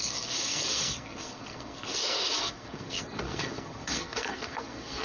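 A person quietly chewing raw bluefin tuna sashimi. There are two soft rushing noises within the first three seconds, then faint, scattered mouth clicks.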